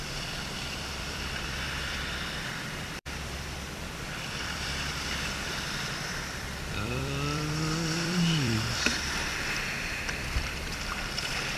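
Low, steady drone of party-boat engines close by, with water sloshing as their wake rolls past the kayak. About six and a half seconds in, a pitched tone rises and then falls for about two seconds.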